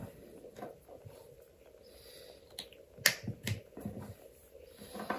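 A few scattered small clicks and light taps of parts being handled on an RC car, the sharpest about three seconds in.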